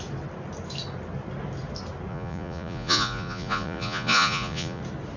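Water poured from a glass jug into a non-stick frying pan, with faint light ticks, then two sharp clinks of cookware being handled, at about three and four and a half seconds in.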